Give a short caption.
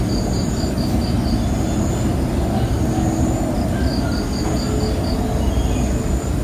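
Insects chirping.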